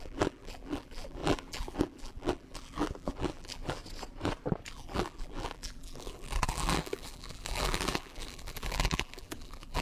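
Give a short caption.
Shaved ice being bitten and chewed close to a clip-on microphone: many crisp crunches in quick succession, continuing without a break.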